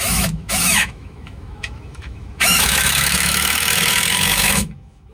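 Black+Decker drill driving a screw into a wooden 2x4 frame: two short trigger pulls about half a second in, then one steady run of about two seconds that stops abruptly.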